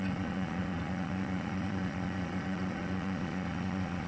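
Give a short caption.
Rheem hybrid heat pump water heater running, a steady mechanical hum with a strong low tone, with two faint ticks as control panel buttons are pressed.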